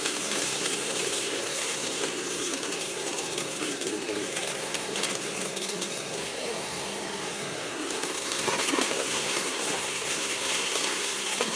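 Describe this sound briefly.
Riccar bagged upright vacuum running on carpet, its motor humming with a tone that wavers in pitch, while it sucks up fine dirt and crunchy debris that clicks and rattles through the nozzle.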